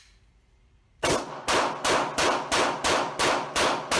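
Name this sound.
pistol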